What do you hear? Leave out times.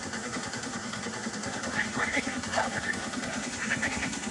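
Ashok Leyland truck's diesel engine running steadily at low speed with an even throb.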